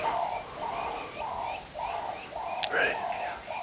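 Dove cooing, a faint, steady run of short low coos about two a second, with a few faint higher bird chirps.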